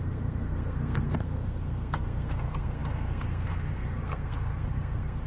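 Toyota Paseo's 1.5-litre 16-valve 5E-FE four-cylinder idling steadily with a holed exhaust, a low drone heard from inside the cabin. A few light clicks sound over it.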